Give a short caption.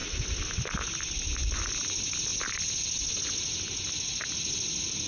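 Summer insects buzzing in a steady, high, even chorus.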